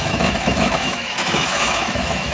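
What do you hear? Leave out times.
Electric hand mixer running steadily, its beaters creaming softened butter and cream cheese in a glass bowl.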